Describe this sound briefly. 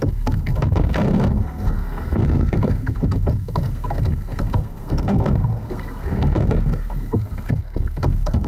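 An Edon TS515 touring sculling boat being rowed.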